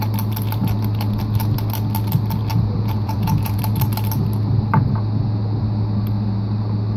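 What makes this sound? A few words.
slime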